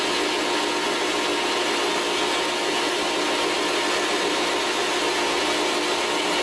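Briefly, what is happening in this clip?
Grizzly G0602 benchtop metal lathe running steadily at speed, its chuck spinning: a constant machine hum with several fixed tones over an even mechanical noise.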